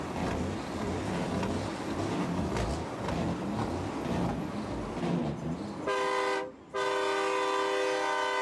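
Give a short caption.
Semi-truck diesel engines running loud with a pulsing exhaust rumble.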